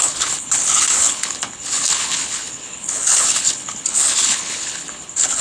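Bare hands squeezing and turning a moist mix of sliced onions, shredded potato, green chillies and ground soaked black chickpeas in a metal bowl: soft, irregular rustling and squishing with small clicks against the bowl.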